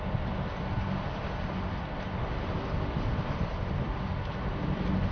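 Boat engine running steadily as the catamaran motors out of its berth, under a low, uneven rumble of wind on the microphone.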